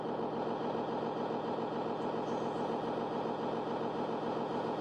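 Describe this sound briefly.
RC model FLF Panther airport fire truck running its foam monitor.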